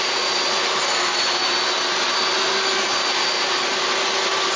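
Table saw running steadily with no cut being made: an even whirring with a faint high whine throughout.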